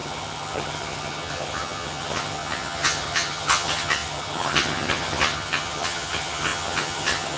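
Footsteps through storm-fallen leaves and twigs: irregular crackles and snaps over a steady hiss, starting about two seconds in.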